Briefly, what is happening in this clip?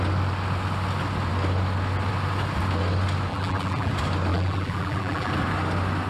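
Straight-piped New Holland 8970 tractor's six-cylinder turbo diesel working under load while pulling a square baler.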